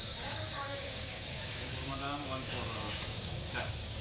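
Seafood sizzling as it cooks, a steady hiss, with voices faintly underneath.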